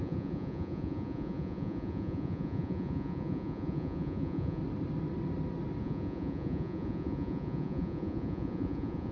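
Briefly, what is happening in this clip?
Steady cabin noise of a jet airliner in flight, engine and airflow heard from a window seat over the wing, with a faint steady whine running through it.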